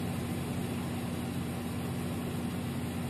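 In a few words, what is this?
background noise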